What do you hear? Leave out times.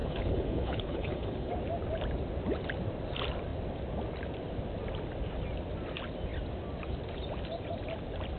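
Steady outdoor bush ambience: a low rumble like wind on the microphone, with scattered short snaps and clicks and a few brief chirps in twos and threes.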